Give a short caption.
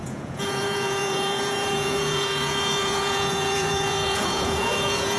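Tram door-closing warning buzzer.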